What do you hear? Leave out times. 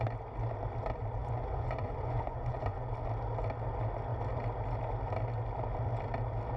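Steady rumble and rattle of a bicycle rolling over paved road, carried into a handlebar-mounted GoPro Hero 4 as vibration, with small ticks throughout.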